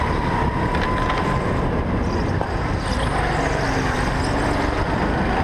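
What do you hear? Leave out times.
Go-kart engine heard from on board the kart.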